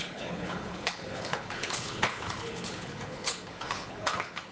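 Cardboard earbud box, its insert tray and a plastic earbud case being handled on a table: a string of irregular sharp taps and knocks.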